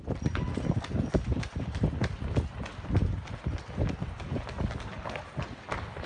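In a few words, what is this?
footsteps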